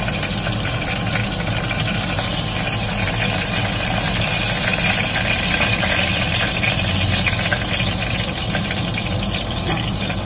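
Chicken pieces deep-frying in a saucepan of hot oil: a steady sizzle with fine crackling as the browned pieces are lifted out.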